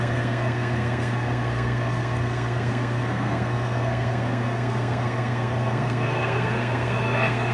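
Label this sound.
lathe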